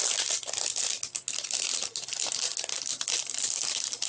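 Small plastic packet crinkling and crackling as it is handled and opened, a dense run of sharp rustles without pause.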